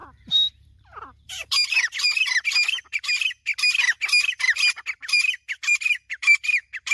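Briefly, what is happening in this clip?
Grey francolin (desi teetar) calling.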